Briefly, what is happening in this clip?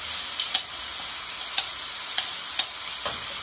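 Maguey flowers, onion and chiles frying in oil with a spoonful of asiento (pork lard drippings) in a stainless steel pan, a steady sizzle.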